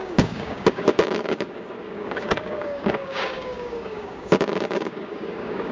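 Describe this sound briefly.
Aerial firework shells bursting with repeated sharp bangs at irregular intervals, some in quick clusters, over a steady background rumble.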